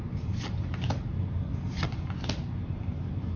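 Pokémon trading cards being flipped through by hand, each card slid off the front of the stack and onto the back with a short, sharp papery flick; about four flicks, spaced irregularly.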